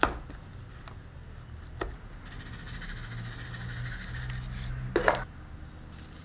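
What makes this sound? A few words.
blender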